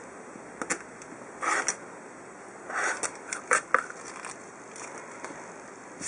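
Rotary cutter trimming a half-square triangle of quilting cotton against a plastic ruler on a cutting mat: a few short, soft swishes of the blade through the fabric, light plastic clicks and taps as the ruler is handled and lifted, and a brief rustle near the end as the trimmed fabric piece is picked up.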